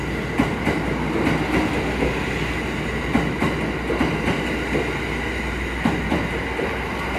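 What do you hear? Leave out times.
E26-series Cassiopeia sleeper coaches rolling slowly past on departure, their wheels knocking over rail joints in irregular clacks above a steady rumble.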